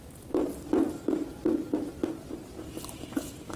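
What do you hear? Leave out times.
Close-up crunching and chewing of dry, crumbly multani mitti (Fuller's earth clay) chunks: sharp, irregular crunches in clusters, some much louder than others.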